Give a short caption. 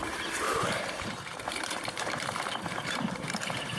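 Mountain bike riding over a dirt singletrack.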